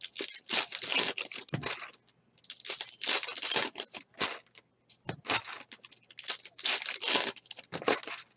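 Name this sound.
plastic wrapper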